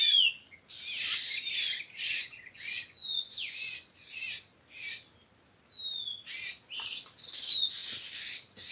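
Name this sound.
magpie-robin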